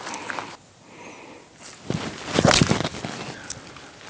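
A five-iron shot played from the rough: soft rustling, then one sharp, loud crack of the clubface striking the ball about two-thirds of the way through, for a low punch shot that gets the ball out.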